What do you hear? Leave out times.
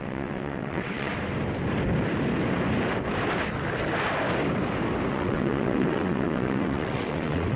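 Wind rushing over the camera microphone during a parachute descent under canopy, a loud, steady noise.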